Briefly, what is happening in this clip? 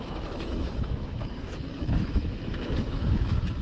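Wind buffeting the microphone over the rumble and rattle of a mountain bike riding a dirt singletrack.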